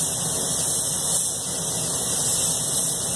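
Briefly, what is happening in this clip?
Anest Iwata Classic Plus spray gun hissing as it sprays paint onto the car.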